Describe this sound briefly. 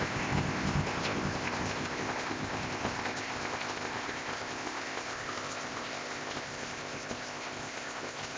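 Steady rain falling on corrugated-iron roofs and leaves: an even hiss of drops that holds at the same strength throughout.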